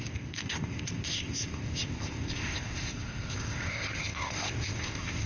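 Dry leaf litter crackling and rustling in scattered short clicks as macaques move about on the forest floor, with a faint short chirp about three and a half seconds in.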